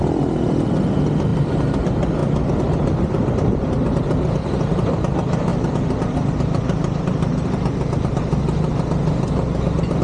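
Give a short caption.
Motorcycle engine running at a steady cruising pace under a constant rush of wind and road noise.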